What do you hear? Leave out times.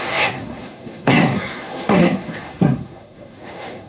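Wooden kitchen stools knocking hard against a tabletop as they are handled and set down upside down: four knocks.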